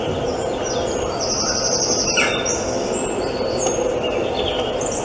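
Woodland birdsong played through a smartphone speaker: assorted short chirps and whistles, with a rapid trill about a second in, over a steady hiss.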